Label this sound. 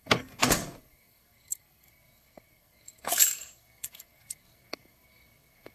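keys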